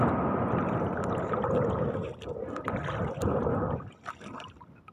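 Shallow seawater splashing and sloshing as a bamboo cover trap is pushed down into it and hands grope inside the trap. It dies down sharply about four seconds in.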